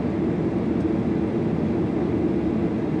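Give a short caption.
Steady cabin noise inside a Boeing 737-800: its CFM56-7B jet engines and the rushing air make an even drone, with a few faint ticks.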